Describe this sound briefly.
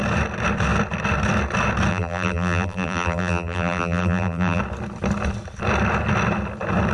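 Wind and handling noise on a body-worn camera's microphone while the wearer moves fast on foot, with irregular knocks from footfalls and gear jostling.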